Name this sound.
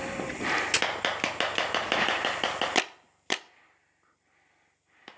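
paintball marker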